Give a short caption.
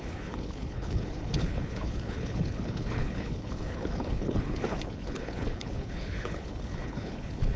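Bicycle riding along a forest dirt trail: tyres rumbling over packed earth and dry leaves, with frequent short rattles and knocks from the bike over bumps and wind buffeting the action camera's microphone.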